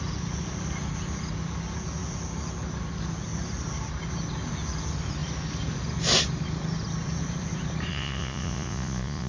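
Outdoor background of a steady high-pitched insect trill over a low hum, with one short sharp sound about six seconds in.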